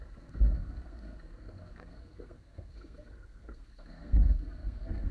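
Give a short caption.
Water rushing past the hull of a wa'apa outrigger canoe under sail, with wind on the microphone.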